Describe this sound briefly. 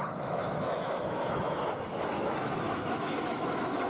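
Jet noise from Red Arrows BAE Hawk T1 jets in display flight overhead: a steady, even rushing sound without distinct tones.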